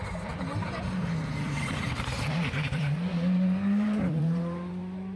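Rally car's engine revving hard as the car drives past close by, its pitch climbing and dropping several times with gear changes. It is loudest a little past the middle, then settles to a steadier, lower note.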